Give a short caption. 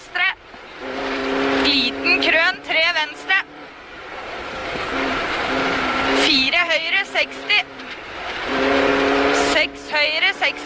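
Rally car engine heard from inside the cabin, pulling hard on a snowy stage.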